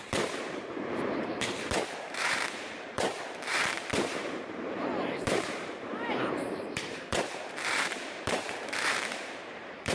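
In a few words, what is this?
fireworks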